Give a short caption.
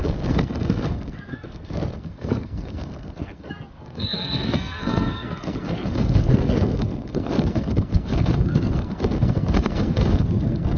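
Open-air sound of a youth football match: a constant low rumble crossed by many short knocks, with scattered distant shouts from players and onlookers.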